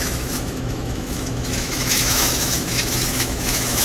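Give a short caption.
Disposable plastic gloves and aluminium foil crinkling and rustling as gloved hands press and shape raw meatloaf mixture in a foil-lined pan: many small, irregular crackles.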